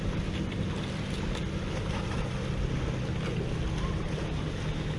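Steady wind rumble on the microphone, over a light hiss and a few faint pops from burger patties sizzling on a Kuuma stainless steel propane grill.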